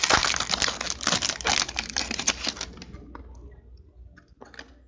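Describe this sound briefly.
Foil wrappers of 2013 Panini Certified football card packs being torn open and crinkled in hand, in four bouts of crackling with short pauses between them.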